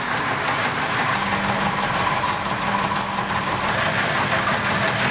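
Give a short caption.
Cashew processing machinery running in a plant.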